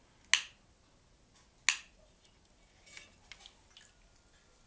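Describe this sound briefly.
Kitchen shears snipping at a fish on a metal tray.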